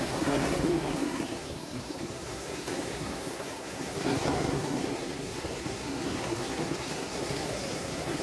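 Sea waves breaking and washing over rock boulders at the shore, with wind on the microphone. The surf swells three times: about half a second in, about four seconds in, and near the end.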